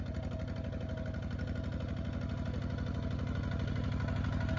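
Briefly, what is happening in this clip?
Kubota walking tractor's single-cylinder diesel engine chugging steadily under plowing load, growing louder throughout as the machine comes closer, with a steady whine over the firing beat.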